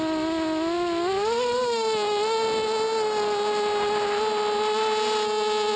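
FPV mini quadcopter's motors and propellers whining as heard from the onboard camera: the pitch climbs as the throttle comes up for takeoff about one and a half seconds in, then holds a steady whine in flight.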